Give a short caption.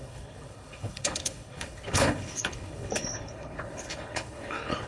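A door being opened and handled.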